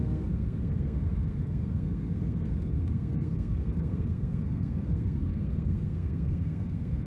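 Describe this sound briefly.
Airliner cabin noise during the landing approach: a steady low rumble of the jet engines and rushing air, with a faint steady hum above it.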